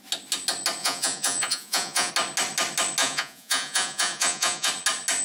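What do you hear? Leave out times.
Ratchet wrench clicking in rapid, even strokes as it unscrews the 10 mm hex drain plug of a front differential, with two brief pauses.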